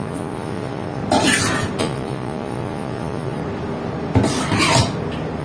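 Metal ladle scraping against a steel cooking pot while scooping thick chocolate cream, twice, about three seconds apart, with a light tap of metal just after the first scoop.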